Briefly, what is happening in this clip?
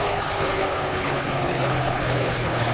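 Ford Mustang's engine running on a chassis dynamometer. It holds a fairly steady note.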